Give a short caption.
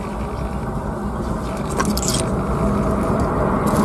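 Small wood fire of split kindling catching.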